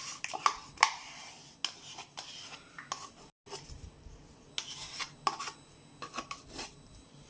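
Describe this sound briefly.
A spoon scraping strawberry velouté yogurt out of its plastic pot and onto whipped cream in a plastic tub.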